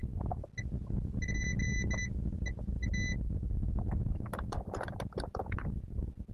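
Multimeter continuity beeper chirping in a string of short, steady high beeps, about six, as the probe tips touch pins around the EC chip while testing for shorts. A quick run of light clicks and taps follows over the last couple of seconds.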